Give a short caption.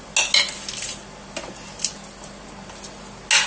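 Metal spoon clinking against a glass bowl while sticky date mixture is scraped out.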